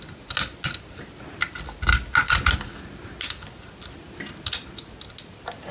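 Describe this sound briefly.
A lock pick and tension wrench working the pins of an old Eagle mailbox lock.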